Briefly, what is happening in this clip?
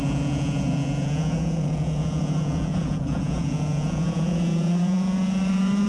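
Racing kart's engine heard onboard at speed, with rushing air noise.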